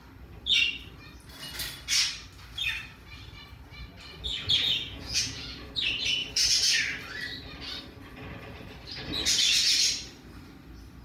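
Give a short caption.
Pacific parrotlet giving harsh squawks and chirps in short irregular bursts.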